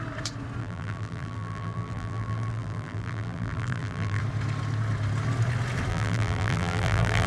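Lada Niva engine running at a slow crawl as the 4x4 approaches, growing steadily louder. Near the end its tyres crackle and click over mud and twigs as it passes close by.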